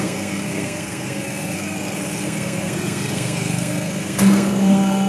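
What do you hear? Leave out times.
Two-die paper plate making machine running.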